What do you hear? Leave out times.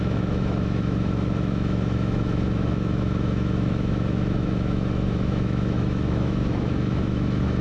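Royal Enfield Interceptor motorcycle's parallel-twin engine running at a steady, unchanging speed.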